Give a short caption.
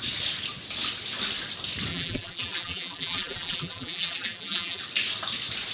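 Water gushing from a clear plastic pipe into a plastic water storage tank, splashing steadily onto the water already inside and off a hand held in the stream.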